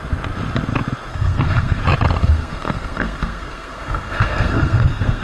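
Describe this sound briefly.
Shallow stream water sloshing and splashing in irregular bursts around a wading angler's legs and a landing net dipped in the water, with rubbing of clothing and gear.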